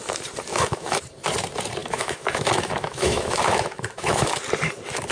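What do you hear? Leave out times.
Plastic dog-treat bag being handled and opened, crinkling and crackling in many short, irregular rustles.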